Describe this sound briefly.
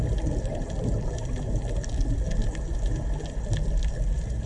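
Underwater sound of the sea: a steady low water rumble.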